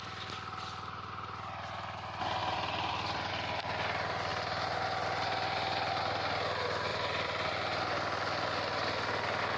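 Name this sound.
power tiller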